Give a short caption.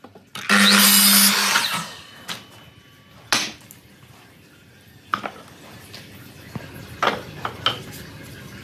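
Sliding compound miter saw making six short crosscuts through wood strips: each time the motor whines up and the blade cuts through, with clicks and knocks of the wood being handled between cuts.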